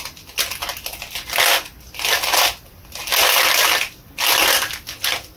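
Plastic Square-1 puzzle being turned by hand: scraping and clicking of the layers as they slide, in short runs of half a second to a second with brief pauses between.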